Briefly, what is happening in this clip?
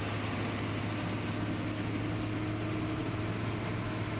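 Diesel engine of a heavily loaded Hino tandem-axle cargo truck pulling steadily up a hill as it drives past.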